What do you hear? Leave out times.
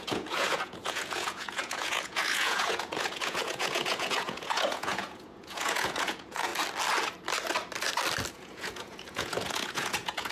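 Inflated latex modelling balloons squeaking and rubbing against each other and the hands as they are twisted and bent into shape, an irregular run of short squeaks and rubs.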